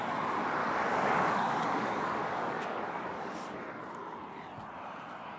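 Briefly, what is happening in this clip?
Two cars passing on a road, each swelling and fading in a rush of engine and tyre noise.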